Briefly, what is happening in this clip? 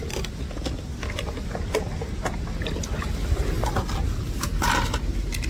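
Outdoor ambience at the waterside: a steady low wind rumble on the microphone.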